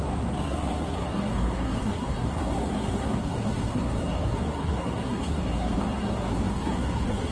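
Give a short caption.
Steady low hum and rumble inside a commuter electric train standing at the platform with its doors open, its onboard equipment running while stationary.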